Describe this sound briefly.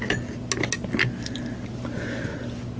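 Handling noise.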